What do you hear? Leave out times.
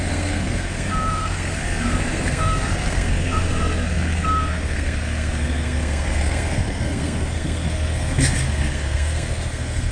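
Street traffic.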